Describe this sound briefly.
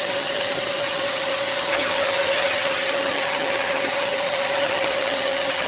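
Titan T1400 compact canister vacuum running, a steady motor whine over the rush of air.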